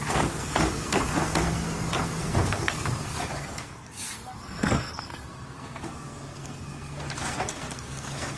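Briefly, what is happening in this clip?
Automated side-loader garbage truck's diesel engine running steadily, with repeated clanks and knocks as its hydraulic arm grabs a trash cart and lifts it to dump.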